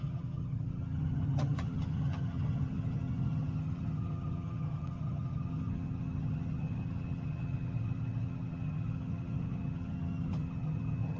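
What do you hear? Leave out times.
Side-by-side UTV engine running at a fairly steady speed.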